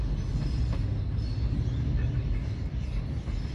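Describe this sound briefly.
Two-car diesel passenger railcar set running along the track as it draws away into the distance: a steady low rumble with no clear rise or fall.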